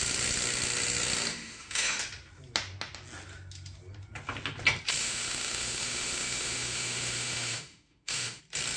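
Cordless impact driver with a socket adapter running on a car's wheel nuts to undo them. It goes in several runs of one to three seconds, with a short burst near the end, and clicks and clatter between the runs.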